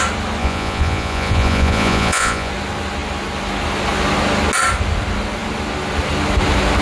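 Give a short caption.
Large ball-peen hammer striking a punch to drive a freeze (expansion) plug into a Graham engine block. There are six sharp metallic strikes, each with a short ring.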